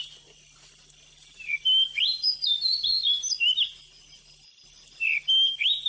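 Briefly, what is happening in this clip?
Oriental magpie-robin (kacer) singing.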